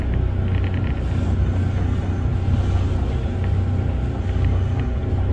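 Kintetsu electric train running along the track, heard from inside the front of the car: a steady low rumble, with a few faint clicks about half a second in.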